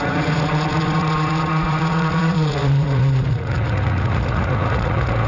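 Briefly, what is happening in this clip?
Two-stroke racing kart engine heard from onboard, running hard at high revs: its pitch climbs steadily along each straight and drops sharply as the driver lifts for a corner, several times over.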